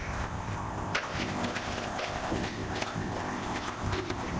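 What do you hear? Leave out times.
Skateboard wheels rolling over rough concrete, a continuous gritty rumble, with several sharp clacks of the board along the way.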